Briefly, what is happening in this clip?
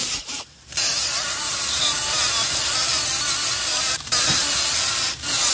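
Right-angle die grinder with an abrasive disc grinding the webbing of a differential housing casting, clearancing it so an E-locker's magnet will clear.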